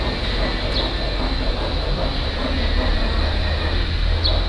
Small village, Birdsong, Traffic Sound